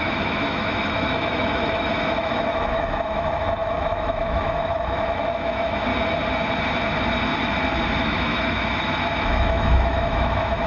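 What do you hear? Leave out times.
Steady cockpit noise of an F-16 in flight: its Pratt & Whitney F100 turbofan and the rushing air heard inside the canopy, with a steady mid-pitched whine. A brief low rumble comes late on.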